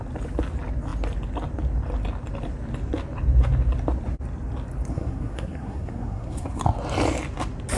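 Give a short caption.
Close-up sounds of a person chewing a piece of stewed beef tendon, with small wet clicks throughout.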